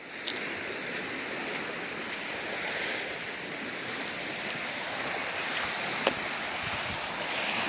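Small wind-driven waves washing steadily onto a sandy shore, with wind buffeting the microphone and a few faint clicks.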